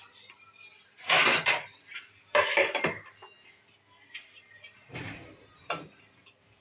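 Kitchen handling noises as dough and dishes are moved on the counter: two short, loud scraping rustles about a second apart, a softer one a couple of seconds later, and a few light clicks.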